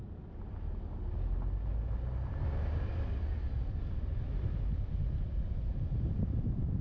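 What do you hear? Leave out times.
Car driving along the road: a steady low rumble of road and engine noise with wind buffeting on the microphone.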